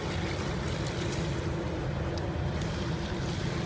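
Steady low rumble with a faint even hum from a large ship's engine on the river.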